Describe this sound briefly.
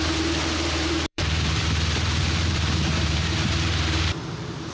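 Steady hum over a mix of traffic-like rumbling.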